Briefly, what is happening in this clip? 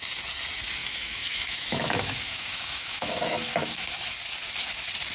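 Ribeye steak sizzling in garlic butter in a smoking-hot skillet, a steady frying hiss.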